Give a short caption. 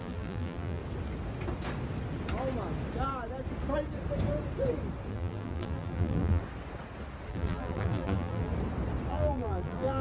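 Tornado wind and rain rushing across a phone microphone.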